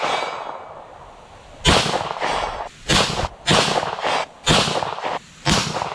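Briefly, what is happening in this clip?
A Chambers Custom 9mm semi-automatic pistol firing.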